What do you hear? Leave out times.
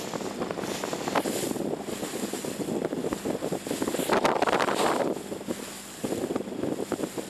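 Wind buffeting the microphone in gusts over the steady hum of a Joda 24 motorboat's engine and the rush of water along the hull as the boat runs through choppy water.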